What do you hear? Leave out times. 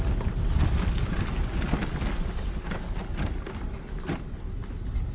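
Simplon Chenoa e-bike riding over a rough gravel and dirt path: tyres crunching, a few sharp knocks from the bike over bumps, and wind rumbling on the microphone.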